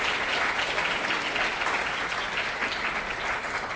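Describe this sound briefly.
Audience applauding.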